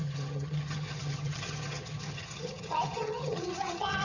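Plastic marshmallow bag crinkling as it is handled and shaken out over a stainless steel pot, with soft voices about three seconds in.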